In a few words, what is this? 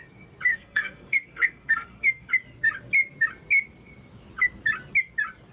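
bulbul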